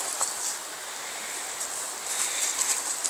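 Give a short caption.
Steady outdoor riverside ambience: a shallow river running over stones, a constant high hiss, with scattered short, sharp ticks on top.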